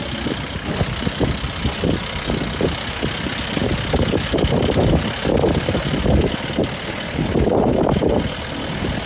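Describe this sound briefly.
Safari jeep driving along a rough dirt track.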